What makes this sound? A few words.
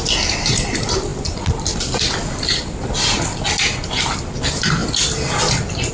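eating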